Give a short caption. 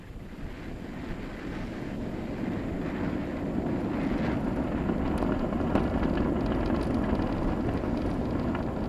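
Falcon 9 first stage's nine Merlin engines at full thrust during ascent, a deep, noisy rumble that grows steadily louder.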